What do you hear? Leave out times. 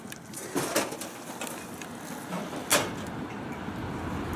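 A few light clicks and knocks from handling an open car door.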